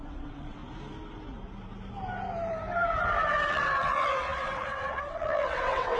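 A car engine running, then from about two seconds in the SUV's tyres squeal loudly and at length, the squeal rising and falling in pitch as it skids past.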